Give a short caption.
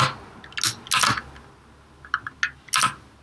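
Keystrokes on a computer keyboard: single key presses typed slowly and unevenly, with short pauses between them.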